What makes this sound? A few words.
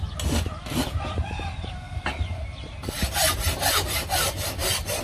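file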